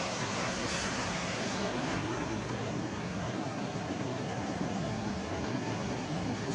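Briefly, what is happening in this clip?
Ocean surf washing steadily over a shallow sandy beach, with a few faint sharp ticks scattered through it.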